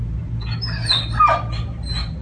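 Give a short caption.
Dog whining and whimpering in a series of short, high cries that slide in pitch.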